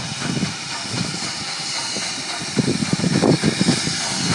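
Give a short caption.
BR Standard Class 4 2-6-4 tank locomotive 80080 running into a platform and stopping.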